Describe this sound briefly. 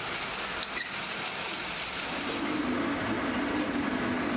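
A few sharp metal clinks and knocks as the lathe's chuck is loosened with a chuck key and the machined bolt blank is handled, over a steady machine noise from the workshop.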